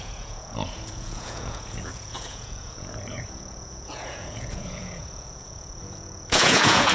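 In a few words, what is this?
rifle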